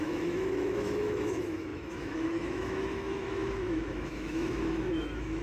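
Mobile crane's diesel engine running and revving up and down in three long swells as it hoists a wrecked truck, with a low rumble growing in the second half.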